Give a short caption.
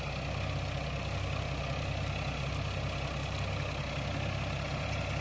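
Farmtrac tractor's three-cylinder diesel engine running steadily under load as it pulls and drives a straw reaper, with the reaper's machinery running along with it.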